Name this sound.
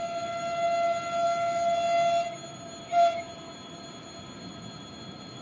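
train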